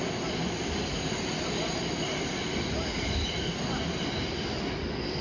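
New York City subway trains running at speed side by side in a tunnel: a loud, steady rumble and rattle of steel wheels on the rails, with high squealing tones from the wheels coming and going.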